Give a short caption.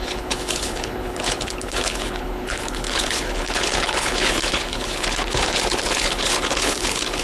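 Clear plastic bag crinkling and rustling as a jersey inside it is handled and smoothed flat, with a few sharper snaps of the plastic.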